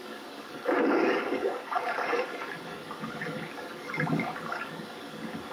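River water rushing and splashing at the edge, with a loud splash about half a second in and smaller ones about one and a half and three and a half seconds in, from hands moving in the shallows.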